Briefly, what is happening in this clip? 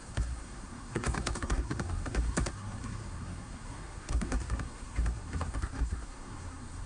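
Typing on a computer keyboard: irregular spells of key clicks with short pauses between them, over a low steady hum.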